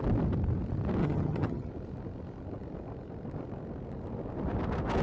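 Wind buffeting the microphone of a camera carried on a moving motorbike, over low noise from the ride. It drops back about one and a half seconds in and swells again near the end.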